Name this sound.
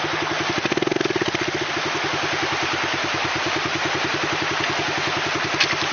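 motorcycle engine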